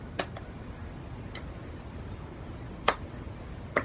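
A handful of short, sharp plastic clicks and taps, about five in four seconds and the loudest about three seconds in, as a phone is pressed into a clear plastic phone case. Between the clicks it is near silent.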